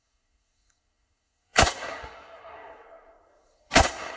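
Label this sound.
rifle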